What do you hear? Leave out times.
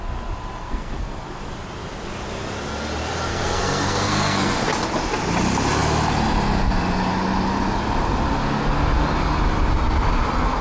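Street traffic, with a motor vehicle passing close by.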